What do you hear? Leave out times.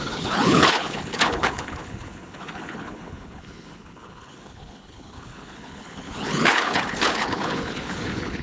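Electric Axial SMT10 radio-controlled monster truck driving on gravel.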